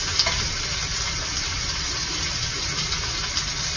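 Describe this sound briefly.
Food frying in a skillet on the stove, a low, steady sizzle.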